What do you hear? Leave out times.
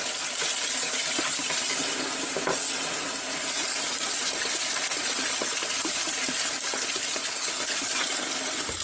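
Tap water pouring steadily into a sink basin, over a submerged smartphone.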